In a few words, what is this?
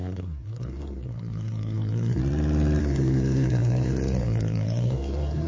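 motorcycle exhaust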